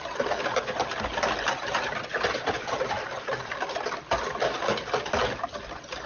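Wire whisk beating a brine in a plastic container to dissolve the salt and sugar: quick irregular clicks and taps of the whisk against the plastic, with the liquid sloshing. The clicks are strongest about four and a half to five and a half seconds in.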